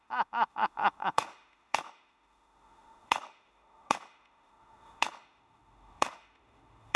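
A quick string of short voiced syllables, then single-action .22 revolver shots, about one a second, seven in all, each with a short echo.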